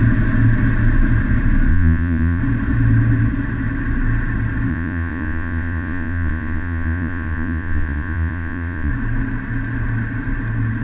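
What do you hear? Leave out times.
Car engine heard from inside the cabin under hard acceleration.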